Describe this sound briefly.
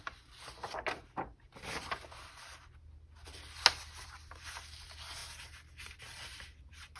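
Sheets of printed craft paper being handled and shuffled.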